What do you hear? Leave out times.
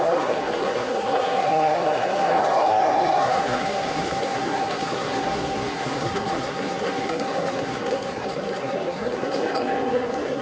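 The on-board sound system of an MTH O gauge Alco RS-3 model diesel sounds its horn, a chord of several notes, in the long-long-short-long grade-crossing pattern. Under it, the train runs steadily along the track.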